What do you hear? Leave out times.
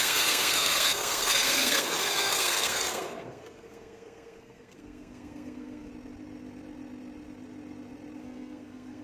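A pink mounted grinding stone grinding steel on a lathe, throwing sparks.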